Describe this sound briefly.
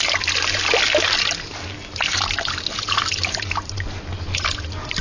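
Coconut milk pouring in a thin stream into a steaming pot of pork, splashing into the pot.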